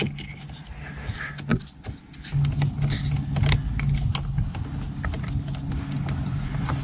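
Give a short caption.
Small plastic clicks and handling noises from fitting a C7 Corvette Z06 steering-wheel rev-match paddle shifter and its electrical connector.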